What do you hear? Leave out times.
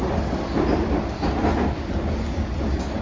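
Inside a London Underground Circle line S7 stock train running through the tunnel: a steady deep rumble of wheels and traction, with a few faint clicks from the track.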